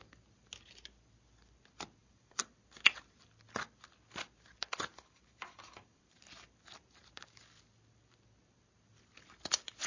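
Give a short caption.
Glossy slime mixed with glitter and small beads being squished, stretched and folded by hand: a string of sharp sticky pops and clicks, with a few longer tearing, crackling stretches.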